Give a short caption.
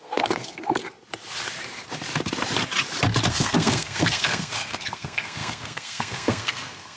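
Rustling, bumping and clinking as a person climbs and shuffles into a car's trunk while holding a phone, with handling noise on the microphone and a few low thumps against the trunk.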